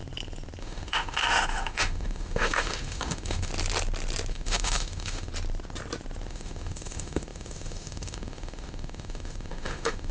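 Clear plastic parts bags crinkling and rustling as they are handled and laid down, with a few sharp clicks and taps, busiest in the first half.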